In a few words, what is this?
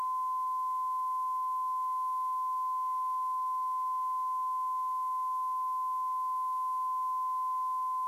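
test tone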